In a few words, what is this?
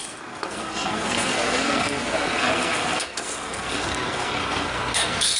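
clip machine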